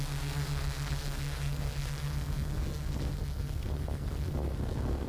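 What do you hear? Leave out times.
Multirotor drone's motors and propellers humming steadily.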